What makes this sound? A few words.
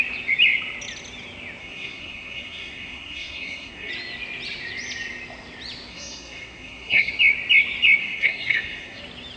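bird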